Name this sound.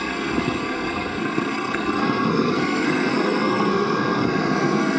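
RC truck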